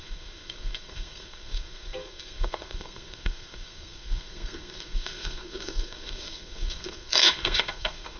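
Small clicks and handling sounds as a paper quilling strip is curved around a crochet hook and pressed into place. About seven and a half seconds in there is a short, sharp clatter as the crochet hook is set down on the wooden desk.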